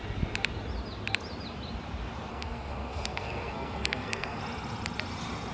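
A string of short, irregularly spaced clicks from buttons being pressed on an XP Deus II metal detector's WS6 module as its settings are stepped down, over a faint low rumble. A bird chirps faintly about a second in.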